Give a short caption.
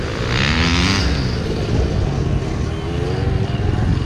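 Off-road vehicle engines running.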